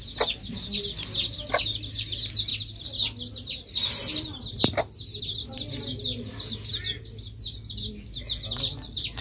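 Many birds chirping steadily in quick, overlapping high calls, with a few light clicks among them.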